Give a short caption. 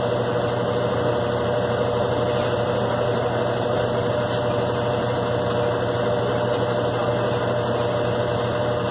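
Consul CWG12 top-load washing machine in its spin cycle: the motor and spinning basket make a steady hum with a constant mid-pitched whine.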